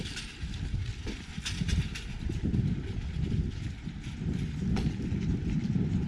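Footsteps of someone walking at an even pace over a low outdoor rumble of street noise.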